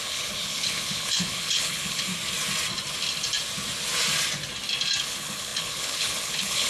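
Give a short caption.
Peas and chopped carrots and onion sizzling in hot oil in a stainless steel pot as they are sautéed, stirred with a silicone spatula that scrapes against the pot now and then.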